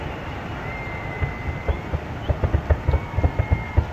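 Distant fireworks going off: a quickening run of low booms and pops that starts about one and a half seconds in and grows denser, over a steady background of crowd and street noise.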